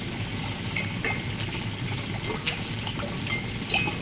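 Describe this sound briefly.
Liquid bubbling steadily: a dense stream of irregular small bubble pops and gurgles over a low, even rumble.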